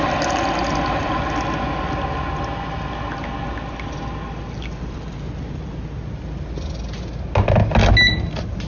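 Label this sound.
kitchen appliance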